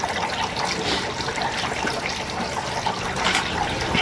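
Garden water fountain trickling steadily, with a few faint clicks of a spoon in a ceramic bowl.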